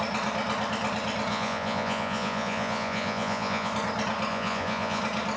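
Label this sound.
motorcycle engine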